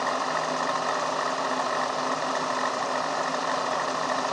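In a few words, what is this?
milling machine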